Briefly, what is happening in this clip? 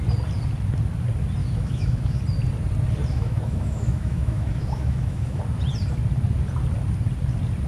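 Riverbank ambience: scattered short bird chirps over a steady low rumble, with a constant thin high-pitched whine.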